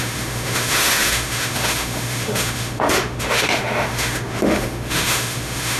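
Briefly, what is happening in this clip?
Plastic bubble wrap rustling and crinkling as it is pulled off an LED light bar, with a few sharp clicks and knocks from handling the bar.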